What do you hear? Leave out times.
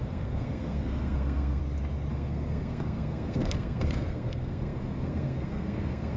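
Steady low rumble of a coach bus's engine and tyres, heard from inside the passenger cabin while it drives along, with a faint droning tone and a few brief clicks or rattles.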